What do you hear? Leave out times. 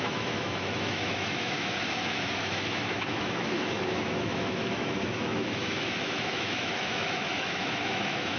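Hot steel rolling mill running: a steady, loud industrial din of the roll stands and their drives as a red-hot bar is rolled.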